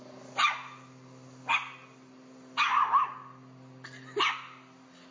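Pomeranian puppy barking: about five short, sharp barks spaced a second or so apart, with a quick double bark about two and a half seconds in. It is alarm barking at the unfamiliar sound of a lawn mower.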